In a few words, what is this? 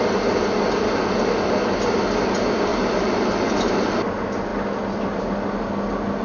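lathe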